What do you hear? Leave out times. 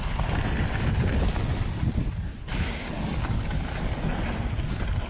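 Mountain bike riding down a dirt trail: wind buffeting the microphone over the rumble of knobby tyres on packed dirt and rock, with scattered knocks and rattles from the bike over bumps.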